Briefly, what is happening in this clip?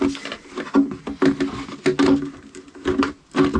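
Wooden workpieces being handled at a bench: scattered knocks and taps.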